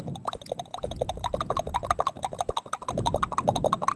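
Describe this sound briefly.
Close-up wet mouth sounds: quick, dense clicking and smacking right at the microphone, the layered mouth-sound ASMR trigger.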